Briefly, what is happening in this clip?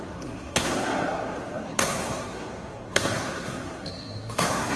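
Badminton rackets hitting a shuttlecock back and forth in a rally.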